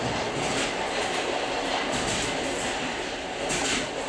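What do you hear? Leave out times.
Suburban train running along the line, heard from inside its vestibule: a steady loud rumble of wheels and carriage.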